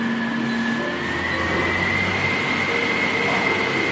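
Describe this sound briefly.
Fume extractor's blower running with a steady rush of air and a whine.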